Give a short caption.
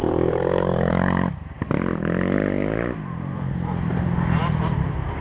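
Dirt bike engine heard from on board, revving up and down as the rider accelerates along a rough trail.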